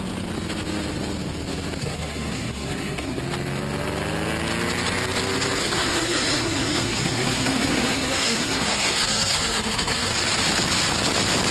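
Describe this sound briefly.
BMW Boxercup race motorcycle's boxer-twin engine at racing speed, its note falling as the rider brakes into corners and rising again under acceleration, several times over. Heavy wind noise on the microphone runs under it.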